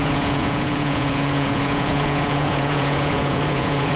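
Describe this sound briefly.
Gyroplane engine and propeller running at a steady, unchanging drone while the aircraft taxis.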